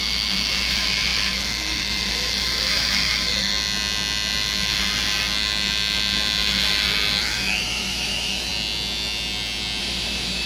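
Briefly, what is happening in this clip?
Electric hair clipper running with a steady buzz while trimming short hair around the ear and nape. The upper edge of the buzz swells and fades now and then as the blade moves through the hair.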